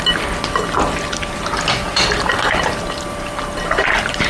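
Raw chicken pieces being mixed by hand in a soy-sauce marinade in a glass bowl: faint, wet squelches with scattered light taps against the glass.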